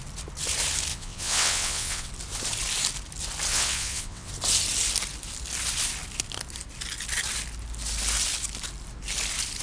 Casa del Reloj, dry leaves
walking over cruncy dry leaves